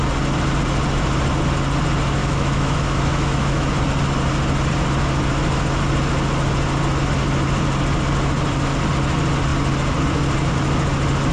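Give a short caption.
Helicopter in flight: a loud, steady drone of engine and rotors with a constant low hum, unchanging throughout.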